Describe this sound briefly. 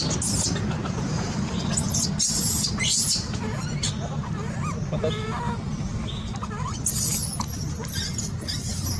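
Infant macaque squealing.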